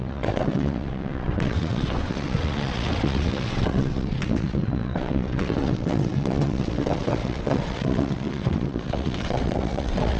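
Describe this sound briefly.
Neighbourhood fireworks going off without a break: many sharp bangs and cracks from aerial shells and firecrackers overlap one another over a constant rumble.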